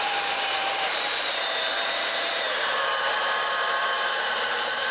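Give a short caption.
DeWalt sliding miter saw (chop saw) with an old blade cutting through a weathered wooden fence post, the motor whining steadily under load.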